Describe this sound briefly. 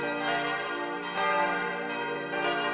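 Full peal of four bronze church bells tuned d'–f'–g'–b', cast by Junker of Brilon in 1950, swinging and ringing together, recorded close up inside the bell tower.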